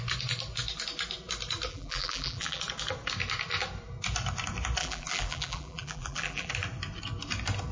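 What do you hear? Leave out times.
Typing on a Vissles LP85 low-profile keyboard with clicky optical switches: a fast, steady run of keystroke clicks.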